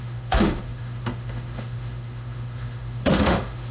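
Two clattering knocks of cookware, one about half a second in and a longer one a little after three seconds, over a steady low hum.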